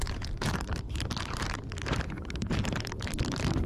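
Irregular rustling and crackling clicks, with a low rumble beneath, from close handling while a hooked fish is fought and landed.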